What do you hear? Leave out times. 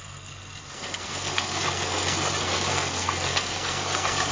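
Farmall B tractor's four-cylinder engine running steadily as it pulls an IHC ground-drive grain binder, with the binder's mechanism clattering as it cuts and binds oats.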